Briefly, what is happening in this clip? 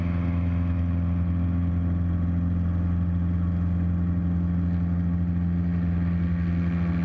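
Lycoming piston engine and propeller of an aerobatic monoplane running steadily in flight, a deep even drone.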